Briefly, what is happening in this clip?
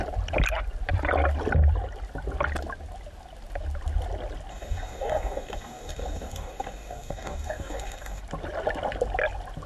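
Muffled water noise heard through an underwater camera housing: sloshing and gurgling, with irregular bubbly bursts and knocks.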